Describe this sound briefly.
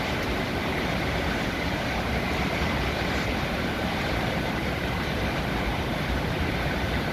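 Heavy rain falling as a steady hiss, mixed with the rumble of traffic on the wet roads below.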